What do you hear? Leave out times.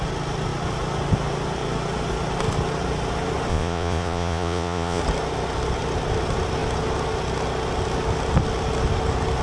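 Road vehicle engine running on the move.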